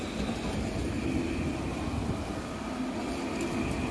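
Steady low rumble of street noise in wind and heavy rain, with rain hiss on top.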